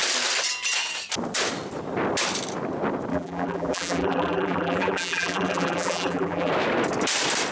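A desktop computer tower being smashed with a long-handled hammer: a run of loud crashing blows on its metal and plastic case, about one a second, with rattling and clattering between them as parts break loose.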